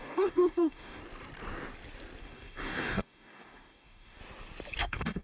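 Rushing water and wind from surfing on a mouth-held GoPro, with a short whoop at the start and a few quick vocal notes about half a second in. The rushing cuts off abruptly about three seconds in, leaving quieter water, and a few sharp knocks come near the end.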